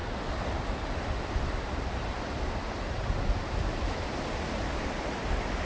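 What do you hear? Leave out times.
Steady rushing noise of sea surf on the beach, with a low rumble of wind on the microphone.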